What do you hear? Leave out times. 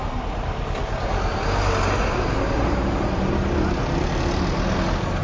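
Kawasaki Versys 650 motorcycle's parallel-twin engine running steadily under way, with road and wind noise.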